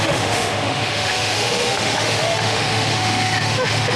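A car pulling away and driving off, its engine and tyre noise steady and even. A thin sustained tone runs faintly above it.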